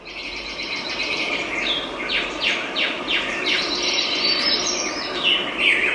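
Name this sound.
birds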